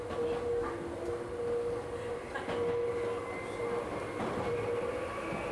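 Tokyu Oimachi Line electric train running, heard from inside the front cab: a steady hum with a higher whine that slowly rises in pitch, and wheels clicking over rail joints and points.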